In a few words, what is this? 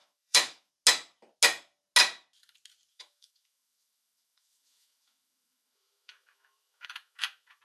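mallet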